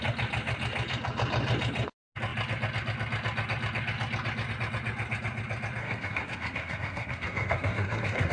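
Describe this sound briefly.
Engine of a river trawler running steadily under way, with a fast, even beat.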